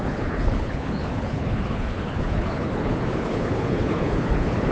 Koto island, Taitung County - sound of the waves
In the beach, Sound of the waves
Zoom H2n MS +XY